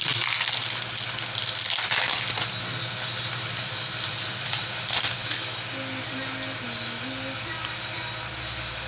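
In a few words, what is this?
foil wrapper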